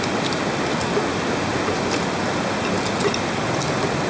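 Steady recording static hiss, with a few faint, scattered clicks of small metal parts being handled as a milling-machine power feed's cover is worked loose.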